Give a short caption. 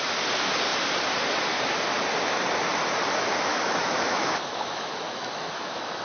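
Waterfall in full flow, a steady loud rush of falling water.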